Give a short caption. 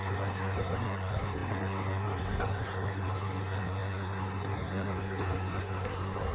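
Caterpillar D10N bulldozer's V12 diesel engine running steadily at a low, even pitch.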